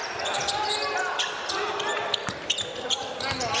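Basketball arena game sound: a ball bouncing on the hardwood court several times as short sharp knocks, over a steady murmur of crowd and players' voices.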